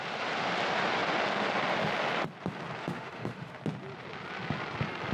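Fireworks display: a dense crackling hiss swells for about two and a half seconds and stops abruptly, followed by five or so sharp bangs of shells bursting.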